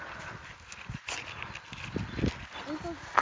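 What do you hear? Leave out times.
Rustling of a plastic treat bag being rummaged, with scattered clicks and crunches from steps on gravel.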